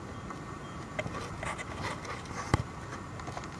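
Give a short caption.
Quick, irregular light clicks and taps with a few sharper knocks on a plastic kayak out on the water.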